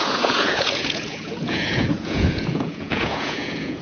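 A thrown boat anchor splashing into lake water, then its rope paying out over the pontoon rail in short hissing rushes as the anchor sinks.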